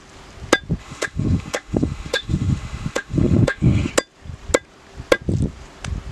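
A large curved knife chopping chicken breast meat on a wooden log block, with sharp chops about twice a second. Softer thuds fall between the chops.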